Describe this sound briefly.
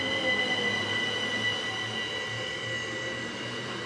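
Class 375 Electrostar electric multiple unit running past on snow-covered track. A steady high electric whine sits over the rumble of the train, swelling as it passes and fading as it draws away.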